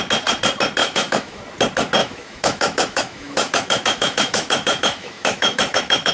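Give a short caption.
Charcoal forge fire crackling.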